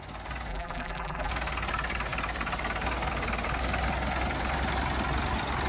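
Massey Ferguson 185 tractor's four-cylinder diesel engine running under way, getting louder over the first second as the tractor moves off close by, then running steadily.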